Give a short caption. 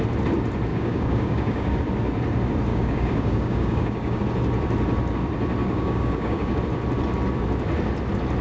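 JR West 221 series electric train running at speed, heard from on board: continuous wheel-on-rail and running noise with a steady whine. Underneath runs the thud of a flat spot on a wheel.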